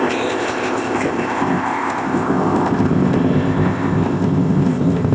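Wind buffeting the camera microphone: a loud, steady, rough low rumble.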